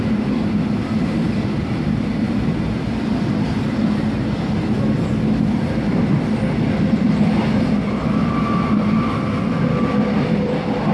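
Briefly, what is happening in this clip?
Mugunghwa-ho passenger train running at speed, heard from inside the carriage: a steady rumble of wheels on the rails.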